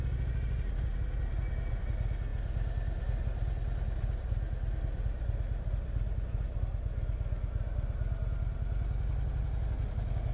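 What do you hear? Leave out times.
Harley-Davidson touring motorcycle's V-twin engine running under way, with wind noise.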